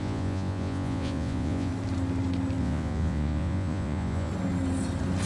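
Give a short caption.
Large Caterpillar hydraulic excavator's diesel engine running with a steady low drone as it swings a loaded bucket of earth.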